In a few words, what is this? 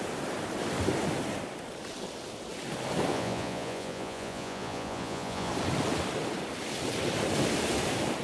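wind noise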